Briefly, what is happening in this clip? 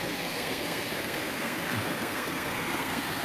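Waterfall rushing in a steady, even hiss of falling water.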